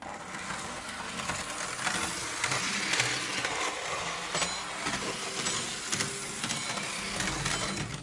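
Märklin HO model railcar running along metal track: a dense mechanical clatter of wheels and motor with many small clicks, dipping briefly near the end.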